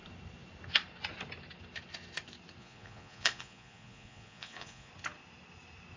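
Scattered light clicks and taps from hands handling parts in an engine bay, about seven over several seconds, over a steady low hum.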